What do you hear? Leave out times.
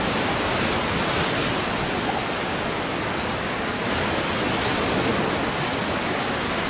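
Loud, steady rush of whitewater rapids churning around an inflatable raft.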